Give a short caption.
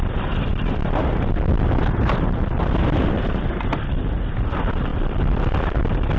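Wind buffeting a body-worn camera's microphone during a downhill ski run.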